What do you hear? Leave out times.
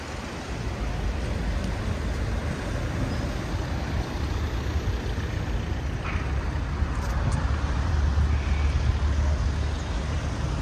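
City street ambience: a steady rumble of road traffic.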